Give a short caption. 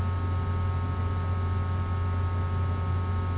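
Steady low electrical hum with a faint hiss and nothing else distinct.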